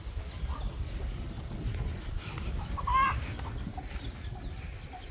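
Chickens clucking here and there, with one short, louder squawk about three seconds in.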